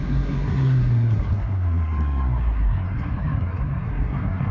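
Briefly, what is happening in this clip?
Turbocharged 2.0-litre inline-four of a Hyundai Genesis Coupe heard from inside the cabin.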